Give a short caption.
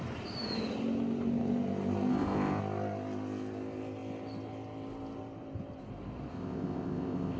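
Truck engine running while the vehicle drives.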